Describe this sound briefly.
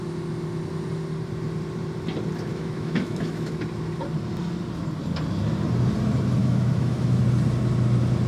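John Deere S670i combine harvester's diesel engine running steadily while harvesting rice.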